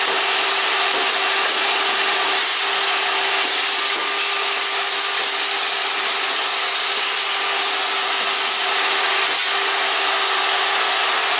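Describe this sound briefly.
Shop vacuum running steadily, its hose and brush-tipped wand sucking steel chips off a CNC mill's table and vise. It is a constant, even hiss with a steady hum.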